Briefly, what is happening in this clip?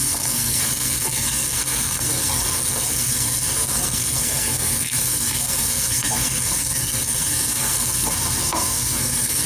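A knife clicking against a plate while cutting sausage into chunks.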